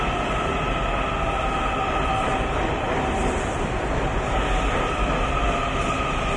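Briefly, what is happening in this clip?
Washington Metro 7000-series subway train moving along an underground platform: a steady high whine from its propulsion, in several tones, over the low rumble of the wheels on the rails.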